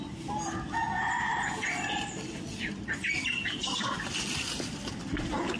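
Animal calls: a drawn-out call lasting about a second, followed by several short, higher calls.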